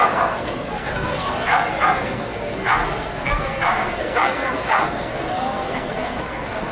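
A dog barking: about nine short, sharp barks in quick succession over the first five seconds, then stopping.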